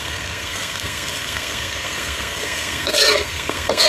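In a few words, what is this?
wok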